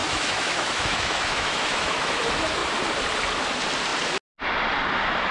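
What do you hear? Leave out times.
Water of a waterfall rushing steadily as it cascades over the rocks, close to the microphone.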